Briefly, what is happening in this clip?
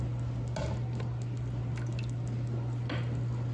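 Metal tongs clicking and knocking against a stainless steel Instant Pot inner pot and a plate as cooked chicken drumsticks are lifted out and set down.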